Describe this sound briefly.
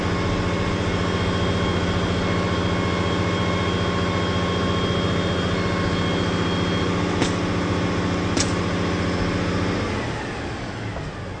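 Truck-mounted crane's engine running steadily.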